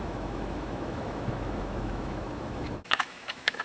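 Steady car cabin noise of a car being driven, road and engine, which cuts off suddenly about three seconds in. A few sharp clicks follow near the end.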